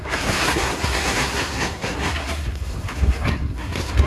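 Thin plastic bag crinkling and rustling as a cat moves around inside it and paws at it, with a steady stream of small crackles.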